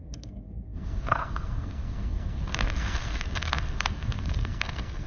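Typing on a laptop keyboard: soft, irregular key clicks over a light rustle of hands and sleeves, starting about a second in.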